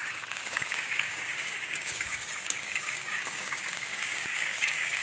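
Sliced onions and ginger-garlic paste frying in hot oil in a kadhai as they are stirred: a steady, soft sizzle with fine crackles.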